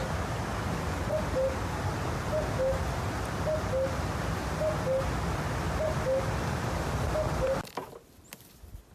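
A bird repeating a two-note call, a higher note dropping to a lower one, seven times at about one call a second over a steady low rumble; both stop abruptly about seven and a half seconds in.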